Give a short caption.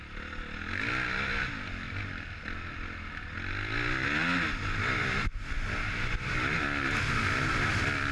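Motocross bike engine ridden flat out, its pitch climbing through the gears again and again, with heavy wind noise.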